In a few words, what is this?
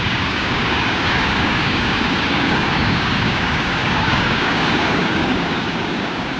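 ocean surf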